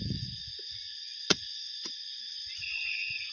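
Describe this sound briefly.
Steady high chirring of insects.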